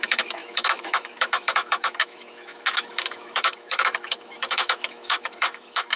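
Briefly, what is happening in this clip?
Steel wood-carving chisel driven into wood by a small hammer: quick runs of light, sharp taps with short pauses between the runs.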